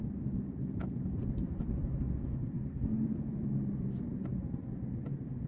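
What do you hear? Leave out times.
Heavy truck's diesel engine and road noise heard from inside the cab while driving: a steady low drone whose pitch rises and falls a few times as the engine pulls.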